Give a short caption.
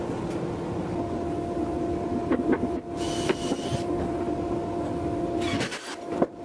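Makita cordless drill driving screws into red oak shelf runners in short whining bursts.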